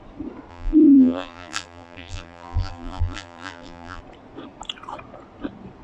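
Close-up chewing of muscadine grapes: a run of small wet clicks and smacks from the mouth, with a short low hum about half a second in that is the loudest moment.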